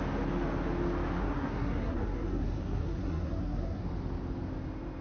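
A motor vehicle engine running, a steady low hum that eases off slightly near the end.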